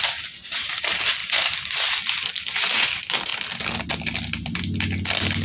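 Clear plastic bags of diamond painting gems crinkling as they are handled, quick crackles throughout. A low steady hum comes in about four seconds in.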